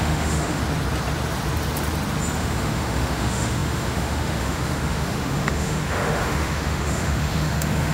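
Outdoor ambience: a steady low rumble with short, high, thin bird chirps every second or two, and a brief rustle about six seconds in.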